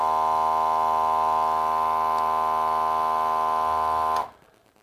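Membrane vacuum pump of a Zhongdi ZD-915 desoldering station running loudly with a steady pitched hum, rewired to run constantly and evacuating the added vacuum container. It cuts off suddenly about four seconds in as the station is switched off.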